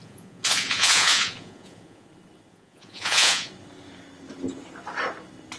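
Plastic lab items being handled as a cell spreader is taken out and an agar plate is uncovered. There are two short rustling bursts, about a second in and about three and a half seconds in, then a few fainter handling noises near the end.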